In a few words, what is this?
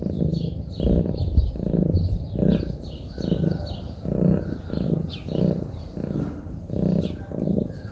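cat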